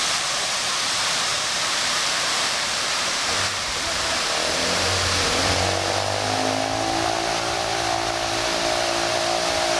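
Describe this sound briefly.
Fountain jets spraying into a pond, a steady loud hiss of falling water.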